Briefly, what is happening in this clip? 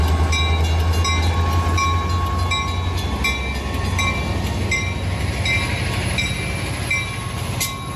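Metra MP36PH-3S diesel locomotive passing close, its engine rumbling and easing off as it goes by.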